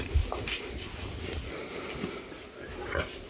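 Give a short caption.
Chocolate Labrador retriever sniffing and snuffling close by.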